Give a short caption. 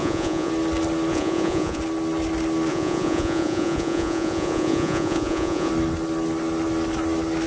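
Johnson 225 outboard motor running at speed at a steady pitch, with the rush of water and wind of a boat planing.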